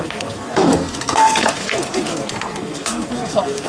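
A few sharp knocks and clinks, the loudest about a second in and another near the end, over people talking in the background.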